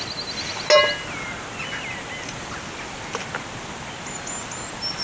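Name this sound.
songbird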